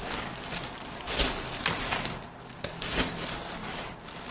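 Thin plastic bag crinkling and rustling as handfuls of moist sawdust growing medium are dropped in and pressed down to build a layer of an oyster mushroom bed, in several short irregular rustles.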